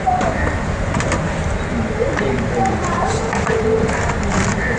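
A few sharp clicks and clinks from a steel ladle in an aluminium pot and a plastic cooking-oil bottle being handled, the loudest pair a little past halfway. Faint bird chirps sound now and then behind.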